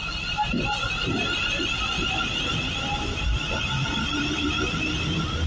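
Class 350 electric multiple unit running slowly into the platform: a steady high-pitched whine over a low rumble, with a few dull thuds from the wheels.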